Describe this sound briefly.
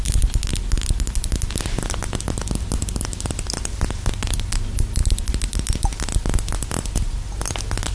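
Fingernails tapping and scratching on a glass Ferragamo Signorina perfume bottle held close to the microphone.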